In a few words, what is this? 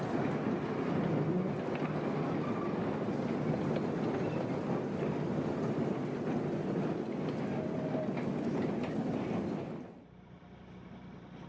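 train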